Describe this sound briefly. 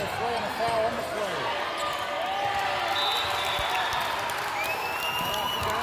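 Many overlapping voices of players and spectators talking and calling out, with a basketball bouncing on the hardwood court.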